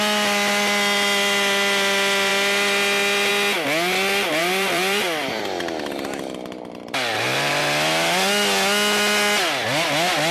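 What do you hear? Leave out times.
Two-stroke chainsaw running at high revs while cutting wood, its engine pitch wavering and sagging under load.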